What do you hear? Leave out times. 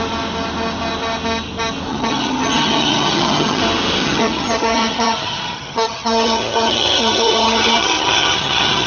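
Semi-truck air horns sounding as the trucks roll past.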